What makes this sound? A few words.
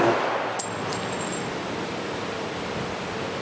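pistol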